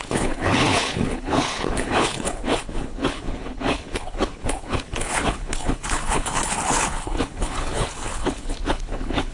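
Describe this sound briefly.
Close-miked biting and chewing of soft freezer frost: a dense, continuous run of crisp crunches.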